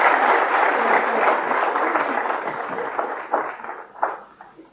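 Audience applauding, strongest at first, then thinning out over the last second or so to a few scattered claps.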